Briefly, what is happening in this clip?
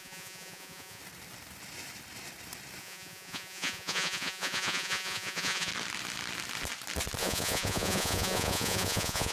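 Ground fountain firework spraying sparks.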